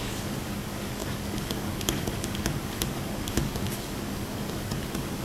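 Ballpoint pen writing on paper: faint scratching with small scattered taps as the tip touches down for each stroke.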